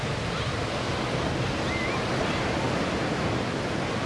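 Surf breaking and wind, an even steady hiss, with a faint low drone underneath from the Pitts biplane's engine.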